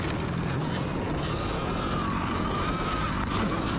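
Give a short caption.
Riding a Sur Ron electric dirt bike on single-track dirt trail: a steady rush of wind and tyre noise.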